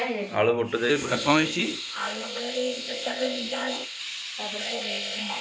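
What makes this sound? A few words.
speech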